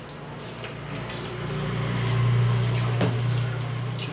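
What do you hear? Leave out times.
Eating rice and curry by hand from steel plates: soft wet squishing of rice being mixed and scooped, with scattered light clicks of fingers and food against the steel.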